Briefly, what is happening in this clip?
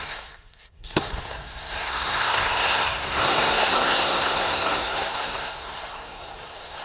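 Rushing wind on the camera microphone and edges scraping over packed, groomed snow on a fast downhill run, swelling and easing with the turns.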